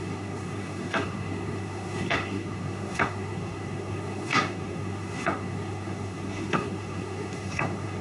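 Kitchen knife chopping snake gourd on a wooden cutting board: eight sharp knocks, roughly one a second, over a steady low hum.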